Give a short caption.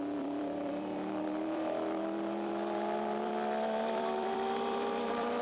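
1964 Ford Mustang race car's 289 Windsor V8 heard from inside the cabin under hard racing load.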